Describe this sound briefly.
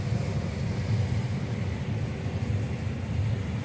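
Combine harvester running steadily under load while harvesting a crop, heard from inside the cab: a steady low engine and threshing drone with a faint steady whine above it.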